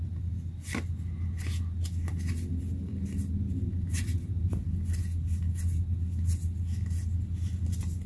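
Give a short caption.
Pokémon trading cards being flipped through by hand, each card slid from the front of the stack to the back: faint, scattered soft card clicks and rustles.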